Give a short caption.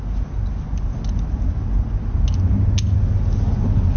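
Hand ratchet wrench clicking as bolts on a 1G alternator are worked during its removal.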